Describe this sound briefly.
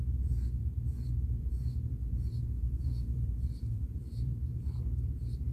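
Persian cat in labour purring.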